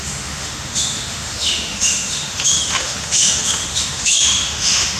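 Long-tailed macaques giving a string of short, high-pitched squeals, five or six in a row, the loudest about four seconds in.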